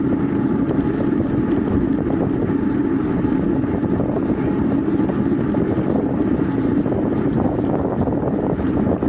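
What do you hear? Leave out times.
Steady wind buffeting on the microphone of a handlebar-mounted action camera on a moving bicycle.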